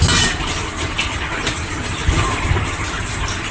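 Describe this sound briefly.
Kitchen tap running water over broccoli in a stainless steel colander in the sink, a steady splashing hiss.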